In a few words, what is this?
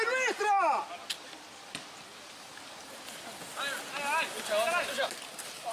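shouting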